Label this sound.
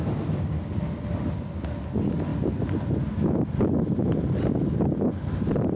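motorcycle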